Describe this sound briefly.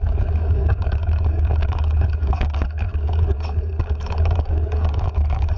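Mountain bike riding down a dirt trail: steady heavy wind rumble on a handlebar-mounted camera's microphone, with many quick knocks and rattles as the bike jolts over bumps.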